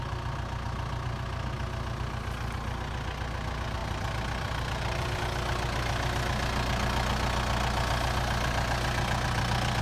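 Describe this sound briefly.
Kubota M7040 tractor's four-cylinder diesel engine idling steadily.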